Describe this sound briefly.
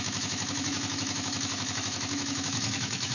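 Engine of a hydraulic firewood-splitting machine running steadily as its wedge is forced into a gnarled root stump, the note shifting a few times under load.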